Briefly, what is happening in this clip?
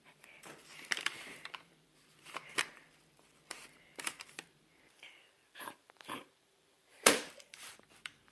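Fast-food paper takeout bag and paper burger wrapper rustling and crinkling in irregular bursts as they are handled, with a few sharp crackles.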